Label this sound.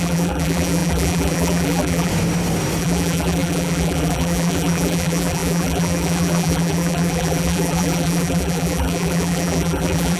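car engine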